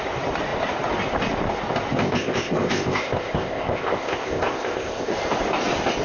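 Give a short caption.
Passenger train coaches rolling past close by as the train gathers speed, wheels clattering over rail joints.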